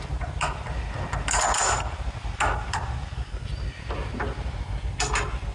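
Light, scattered metallic clicks and clinks from handling an exhaust-tube flaring tool and its fittings on a metal workbench. The loudest is a short rattle about two seconds in.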